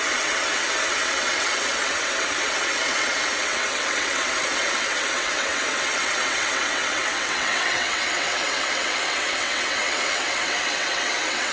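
Handheld hot-air blower running steadily, an even rushing noise with a faint whine in it, drying freshly applied fabric ink on a cotton towel.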